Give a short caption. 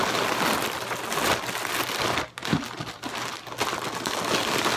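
Plastic packaging crinkling and rustling as clear plastic-bagged shirts are handled and pulled out of a plastic mailer. The crackle is irregular and dense.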